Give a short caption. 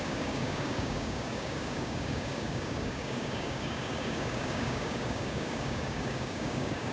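Muddy flash-flood water rushing in a torrent down a concrete street channel and spilling over a rocky drop: a loud, steady rush of water.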